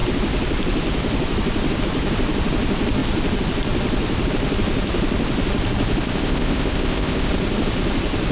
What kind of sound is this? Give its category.
Soundscapes > Nature